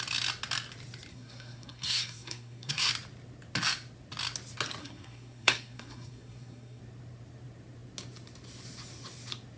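A handheld adhesive tape runner drawn across paper in several short strokes, with paper handled and pressed down onto a notebook page, and a single sharp click about five and a half seconds in. The rest is quieter paper handling.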